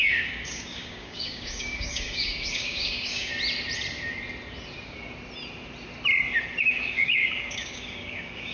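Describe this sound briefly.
Small birds chirping in quick runs of high, up-and-down notes, coming in several clusters over a faint steady hum.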